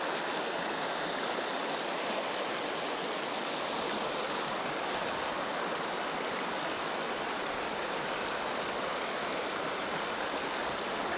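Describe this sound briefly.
River water rushing steadily, a constant even rush with no breaks.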